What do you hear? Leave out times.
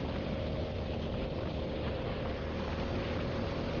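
Racing kart's engine heard onboard at speed, its pitch rising and falling as the kart accelerates out of corners and slows into them.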